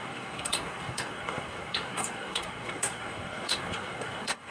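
Wet mouth smacks and sucking sounds of people eating ripe mango slices by hand: short, sharp smacks about two a second, irregularly spaced.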